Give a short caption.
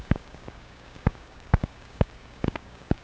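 Irregular pops and clicks of an old film soundtrack, about a dozen sharp ticks spaced unevenly, over a faint steady low hum.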